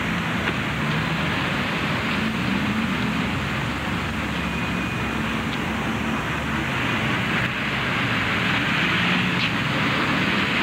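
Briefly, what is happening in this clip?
Street traffic: vehicle engines running and passing, with a steady hiss of road noise.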